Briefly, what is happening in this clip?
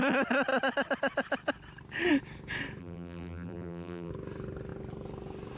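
A man laughing loudly in a quick run of about a dozen 'ha' pulses, with short shouts just before and after. A steady low engine hum runs underneath.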